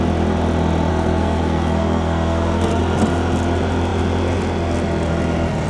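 Small 50 cc engine of a Geely automatic moped running at a steady pitch as the scooter pulls away and rides off.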